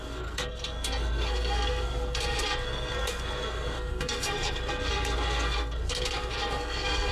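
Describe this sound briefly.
Fishing boat's engine drone under a steady rubbing whir of a halibut longline paying out over the stern through the bait-setting tubes.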